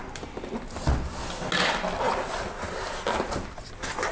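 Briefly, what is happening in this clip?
A cardboard shipping box being handled and opened: cardboard rustling and scraping, with three sharp knocks as the box is bumped or set down.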